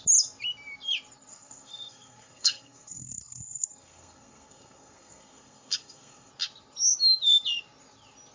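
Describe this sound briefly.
Hill blue flycatcher singing.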